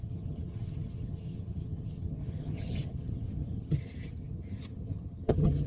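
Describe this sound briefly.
Car driving slowly over rough dirt ground, heard from inside the cabin: a steady low rumble of engine and tyres.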